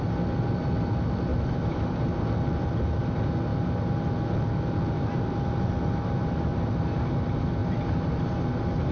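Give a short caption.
Detroit Diesel Series 50 inline-four diesel engine of a NovaBus RTS-06 transit bus, heard from inside the bus. It runs steadily at an unchanging pitch, with a steady high whine over the heavy rumble.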